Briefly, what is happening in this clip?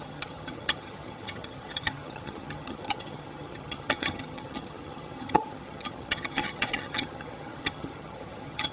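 Scattered sharp clicks and light clinks.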